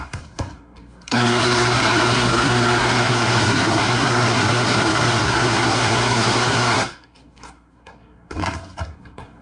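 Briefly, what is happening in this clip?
Personal bullet-style blender (La Rêveuse) puréeing chunks of raw chicken breast, potato, eggs, onion and garlic into a smooth batter. The motor runs in bursts.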